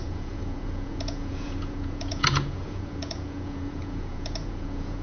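Computer mouse clicking while copying records and switching browser tabs: sharp press-and-release clicks about once a second, one a little louder near the middle. A faint steady low hum sits under them.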